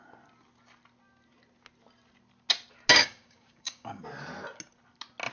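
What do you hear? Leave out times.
Cutlery knocking and scraping against dinner plates while eating: scattered sharp clinks.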